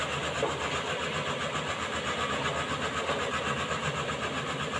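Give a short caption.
Lonking CDM512D road roller's diesel engine running steadily at idle.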